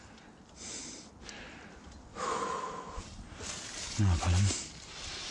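A man's audible breathing: several noisy breaths of about half a second each, one with a hum in it, and a short two-syllable utterance a little after four seconds in.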